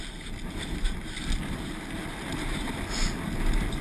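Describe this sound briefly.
Rumbling rush of a downhill mountain bike rolling fast over a bumpy dry grass and dirt track, with wind noise on the helmet camera's microphone. A few sharp knocks from the bike or camera mount jolting over bumps stand out.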